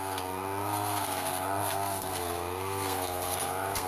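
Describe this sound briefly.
Yasuka brush cutter engine running at high revs while its blade cuts dense ferns.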